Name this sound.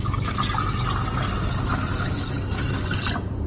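pouring water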